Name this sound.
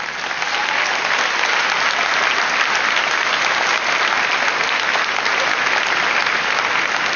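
crowd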